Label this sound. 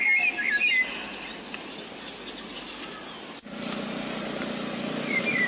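birds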